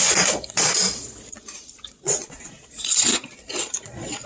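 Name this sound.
chewing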